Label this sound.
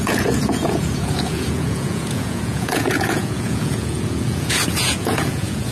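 plastic toys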